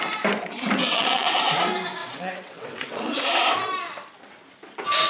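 Angora goats bleating: three long, wavering calls one after another. A sharp metallic clank near the end.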